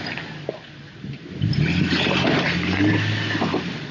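A 4x4's engine pulling under load as the vehicle crawls over rocks, with knocks and scrapes of rock against the vehicle. Quieter for the first second, then louder for about two seconds.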